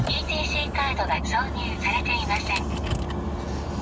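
Steady low rumble of a car heard from inside the cabin, with a couple of sharp clicks near the start and quiet talk over it.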